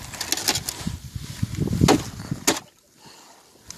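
Thin sheet ice cracking and snapping as it is broken by hand, a series of sharp cracks with two loud snaps about two seconds in; the sound then drops out for about a second.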